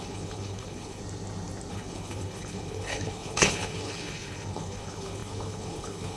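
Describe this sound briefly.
Palak curry sizzling quietly in a steel kadhai over a gas flame as halved boiled eggs are laid into it.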